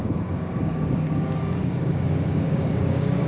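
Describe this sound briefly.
Diesel locomotive hauling a passenger train passes close by.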